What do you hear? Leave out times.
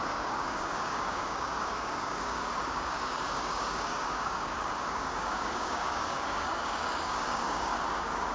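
Steady rushing roar of an Airbus A380-861's four Engine Alliance GP7200 turbofans heard from the ground at cruise altitude.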